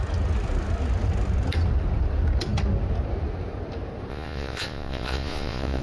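Low rumble on a handheld phone's microphone as it is carried along, with a few scattered sharp clicks at uneven intervals.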